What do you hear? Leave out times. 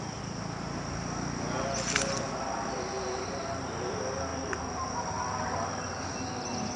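An insect's faint, steady high-pitched trill, held on one note throughout.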